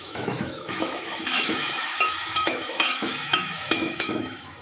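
A metal spatula stirring meatballs in boiling, sizzling curry gravy in a steel pressure cooker. Over the last couple of seconds there are several sharp clinks of the spatula against the pot.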